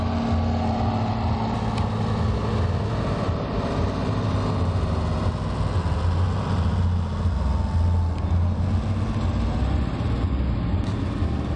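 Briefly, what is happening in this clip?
Diesel engine of a stock farm tractor working hard under full load as it drags a weight-transfer pulling sled, a steady low drone that pulses slightly in level.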